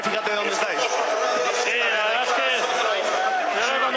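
Mostly speech: men's voices talking over arena crowd noise.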